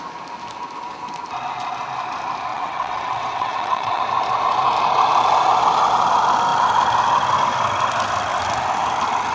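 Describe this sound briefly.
Soundtraxx Econami sound decoder playing a Class 31 diesel engine through the small speaker of a Hornby OO gauge model locomotive as it runs with a freight train.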